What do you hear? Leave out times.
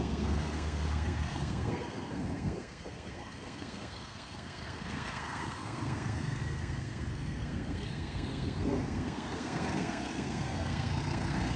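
Street traffic at a city junction: motorbikes and motorbike-drawn tuk-tuks passing with their engines running.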